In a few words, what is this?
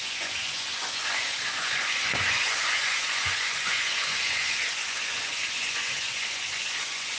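frying food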